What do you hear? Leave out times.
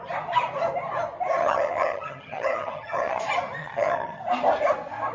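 Several dogs barking and yipping at once, a dense run of short overlapping barks.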